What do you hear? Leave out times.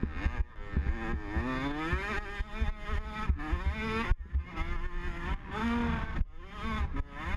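Motocross bike engine revving up and down through the gears, with brief cuts in the sound several times as the throttle is chopped, over a low wind rumble on the onboard microphone.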